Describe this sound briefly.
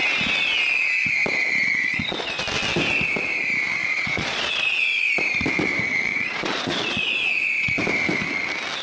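Fireworks display.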